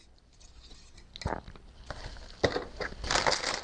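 Plastic packaging crinkling and rustling as cooler parts are unpacked by hand. It starts about one and a half seconds in with a couple of sharp clicks and grows busier toward the end.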